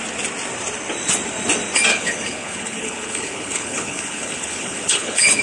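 Flow wrapping machine running steadily, with sharp clicks and clinks as film-wrapped metal door handles are picked up and handled, a cluster about one and a half seconds in and another near the end.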